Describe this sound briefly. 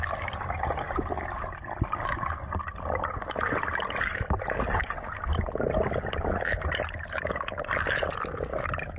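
Underwater camera audio: muffled rushing and crackling of water around the camera as the spearfisher swims, dense with small clicks and gurgles.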